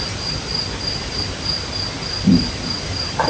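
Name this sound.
cricket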